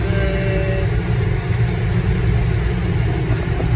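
Steady low rumble of a car idling in neutral, heard from inside the cabin.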